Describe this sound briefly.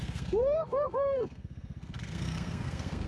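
Single-cylinder engine of a 2017 Honda Grom with an Arrow X-Kone exhaust, pulling along a dirt trail with the throttle rising and falling.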